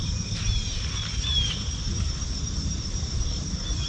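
Insects trilling steadily in a high, continuous chorus, with a few short falling chirps over it and a low rumble underneath.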